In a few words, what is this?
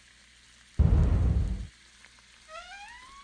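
boom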